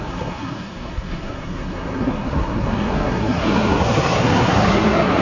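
Ocean surf breaking and washing up in the shallows around a wading angler, a steady rushing wash that grows louder through the second half as a wave comes in.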